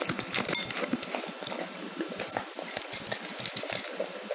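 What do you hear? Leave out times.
Bouvier des Flandres eating, with a steady run of irregular chewing and crunching noises and a few sharper clicks.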